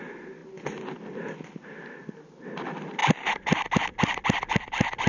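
Electric airsoft Glock pistol (Cyma CM030) firing a rapid, evenly spaced string of about fifteen shots, some five a second, starting about two and a half seconds in.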